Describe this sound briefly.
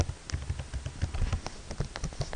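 Typing on a computer keyboard: irregular key clicks, some with heavier low thuds, over a steady background hiss.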